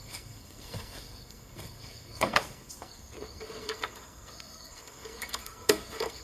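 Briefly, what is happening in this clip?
A steady, high-pitched insect chorus of two unbroken trills, with scattered single knocks and clicks of bamboo being handled and fitted.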